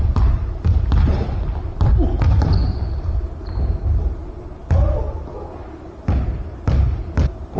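Basketball dribbled on a hardwood gym floor: irregular bounces, echoing in the hall, coming faster near the end. A couple of short high squeaks about two and a half and three and a half seconds in, and a few voices.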